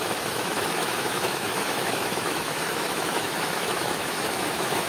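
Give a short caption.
Heavy rain falling steadily, mixed with the constant rush of a waterfall.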